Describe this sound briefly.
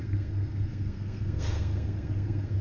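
Toshiba cargo lift car travelling upward: a steady low hum and rumble of the ride heard inside the cab.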